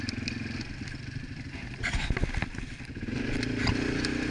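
ATV engine running, its drone easing off after about a second and picking up again past the middle. A cluster of loud knocks and clatter comes about two seconds in.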